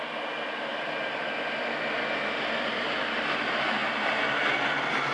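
Steyr tractor towing a flatbed trailer on the road, its diesel engine and tyres drawing steadily louder as it approaches, with a high whine running over the engine noise.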